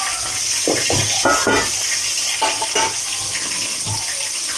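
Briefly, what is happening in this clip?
Milkfish frying in oil in a pan with a steady sizzle, while a metal spoon scrapes and knocks against a stainless steel pot of cooked rice.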